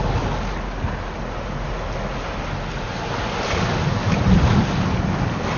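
Ocean waves heard from underwater: a steady low, rumbling wash that swells louder about two-thirds of the way through.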